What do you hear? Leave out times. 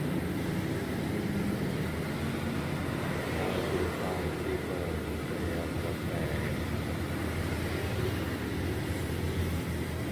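Steady roar of a gas wok burner under a wok of chicken deep-frying, with the oil sizzling.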